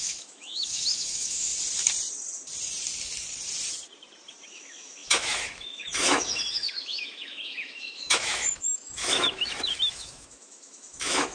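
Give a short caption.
Small hand trowel scraping and scooping sand in repeated short strokes, with birds chirping.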